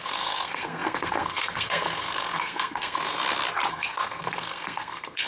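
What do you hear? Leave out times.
Metal hand whisk beating thick jalebi batter in a plastic bowl.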